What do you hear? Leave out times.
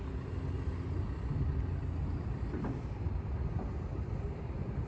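2020 Case CX210D excavator's diesel engine running, working the hydraulics as the boom, arm and bucket move.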